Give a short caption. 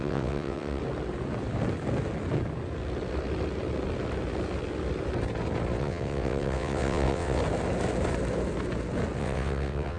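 Honda PCX 150 scooter's single-cylinder engine running while riding, with wind rushing over the microphone.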